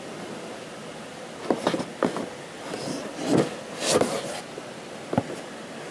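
A cardboard figure box is handled and turned on a wooden table, giving a series of light taps and knocks. The loudest knock comes about three and a half seconds in and is followed by a short rustle, and a couple of softer clicks come near the end.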